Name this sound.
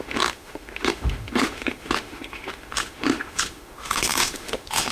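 chewing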